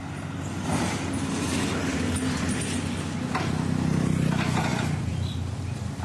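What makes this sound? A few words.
excavator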